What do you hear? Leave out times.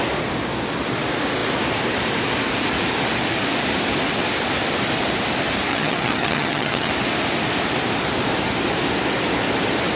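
Waterfall cascading down rock faces into a pool: a steady, even rush of water.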